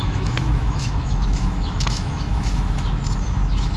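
Outdoor park ambience: a steady low rumble with a few scattered light taps.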